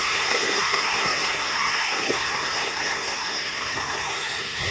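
Fast-flowing canal water rushing past, a steady even hiss.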